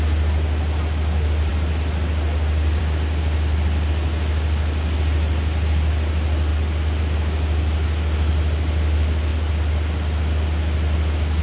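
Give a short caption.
A State Railway of Thailand express passenger train standing at the platform with its diesel engines idling: a steady, loud, low drone that does not change in pitch or level.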